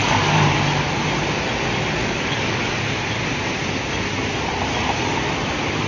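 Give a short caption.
Traffic on a rain-soaked street: vehicle engines running and tyres hissing on the wet road as vehicles pass, a minibus among them, with rain falling.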